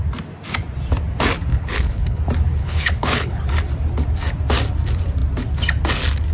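Coconut husk being pried and torn off on an upright steel husking spike: a dozen or more short ripping, scraping sounds at irregular intervals as the fibrous husk splits away from the nut.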